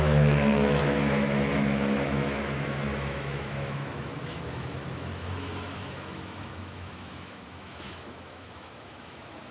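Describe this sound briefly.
A motor vehicle's engine going past.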